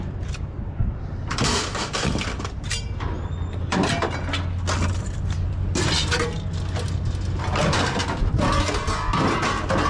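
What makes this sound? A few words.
scrap metal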